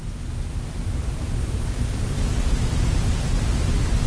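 Steady rushing noise, heaviest in the low end, that grows steadily louder, with a faint low hum under it.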